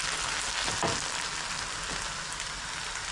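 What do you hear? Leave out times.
Rice and meat sizzling in ghee in a large non-stick wok while a wooden spoon stirs and scrapes through them, with scattered knocks of the spoon against the pan.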